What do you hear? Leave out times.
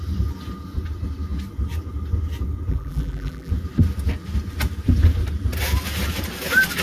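Ham frying in a skillet on a propane camp stove, over a low steady burner rumble.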